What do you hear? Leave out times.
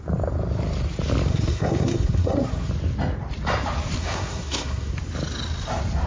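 Domestic cat purring, a faint steady low rumble, with a few scattered light clicks and taps.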